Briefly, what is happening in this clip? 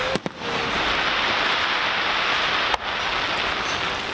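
Aerial fireworks shells launching and bursting: many sharp bangs and crackles in quick, irregular succession over continuous noise.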